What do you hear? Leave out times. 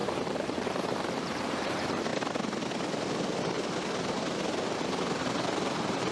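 Steady rotor and turbine noise from a Marine UH-1Y Venom helicopter turning on deck, with an MV-22 Osprey tiltrotor flying close by.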